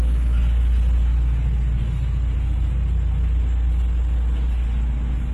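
A loud, steady low rumble that eases slightly near the end.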